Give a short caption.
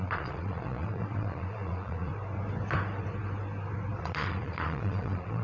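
Kitchen knife cutting watermelon into cubes on a plastic cutting board, the blade knocking the board in a series of sharp, irregular taps.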